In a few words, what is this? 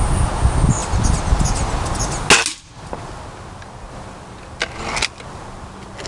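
air rifle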